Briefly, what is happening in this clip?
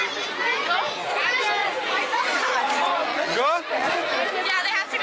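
Many children's voices talking and calling out over one another in a continuous babble of chatter.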